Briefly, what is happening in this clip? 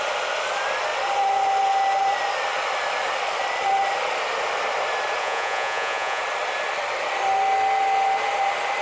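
Airliner cabin noise in flight, sped up.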